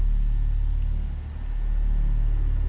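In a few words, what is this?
rumble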